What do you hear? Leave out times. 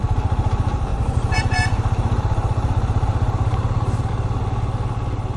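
Motorcycle engine running steadily under way.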